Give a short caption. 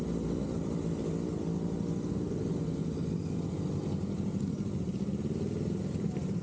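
Kawasaki ZX-4RR's 399 cc inline-four engine running under way.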